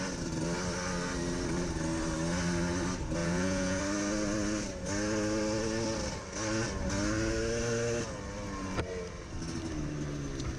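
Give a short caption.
Off-road vehicle engine running hard over a rutted dirt lane.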